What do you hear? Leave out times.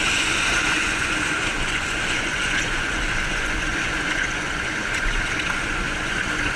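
Fast, high river water rushing and splashing around a whitewater kayak running a wave train, with a few brief louder splashes.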